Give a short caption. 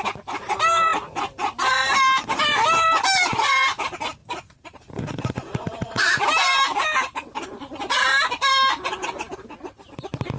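A flock of white Silkie chickens clucking softly.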